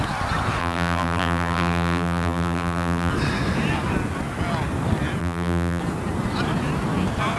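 Wind buffeting the microphone in a steady low rumble, with indistinct voices of people talking around it.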